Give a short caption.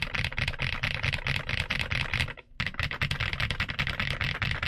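Typing on a stock Redragon Ucal K673 Max gasket-mounted mechanical keyboard.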